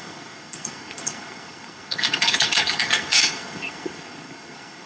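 Typing on a computer keyboard, faint: a few scattered clicks about a second in, then a quick run of about a dozen keystrokes a little after two seconds in, ending in one louder key press.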